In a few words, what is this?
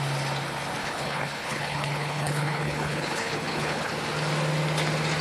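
motor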